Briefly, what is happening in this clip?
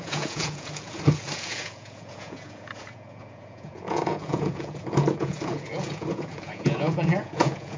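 Cardboard box being handled and opened and foil-wrapped trading card packs rustling and crinkling, a dense run of short clicks and rustles with a few quieter pauses.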